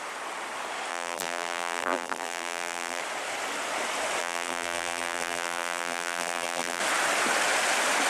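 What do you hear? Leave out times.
Shallow rocky brook tumbling over stones.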